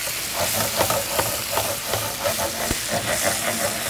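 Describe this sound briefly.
Shallots, celery, scallions and bacon sizzling in olive oil in a skillet.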